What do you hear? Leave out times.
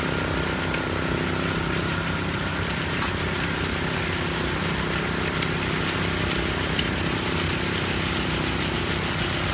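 An engine running steadily at one constant speed, with no change in pitch or loudness, over the background noise of a concrete job site.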